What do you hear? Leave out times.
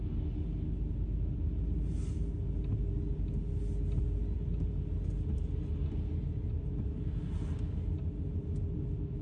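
Car driving in the rain, heard from inside.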